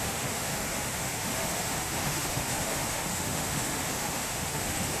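Floodwater from an overflowing lake rushing down a street, a steady, turbulent torrent of churning water.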